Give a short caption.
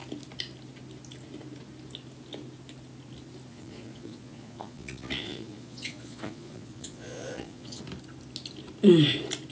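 Close-up mouth sounds of a person eating homemade tortilla-crust pizza: chewing, biting and small wet clicks and crackles.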